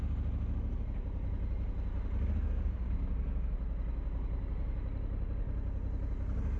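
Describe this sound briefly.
Honda Africa Twin 1100 DCT's parallel-twin engine running on the move.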